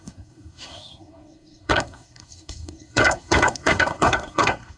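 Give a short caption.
Hammer striking old wooden slats.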